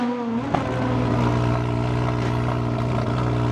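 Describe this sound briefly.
Rally car engines at full throttle. First a Subaru Impreza Group A's turbocharged flat-four climbs through its gears, its pitch rising and dropping again with each shift.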